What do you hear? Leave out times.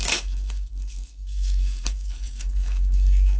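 Packing tape being cut and torn off bubble wrap, with irregular rips and crinkling of the plastic over a steady low hum. The tape is wound between every layer of the bubble wrap.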